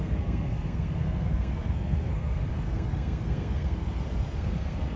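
McDonnell Douglas MD-11F trijet freighter's jet engines at takeoff power as it climbs out: a steady, deep rumble.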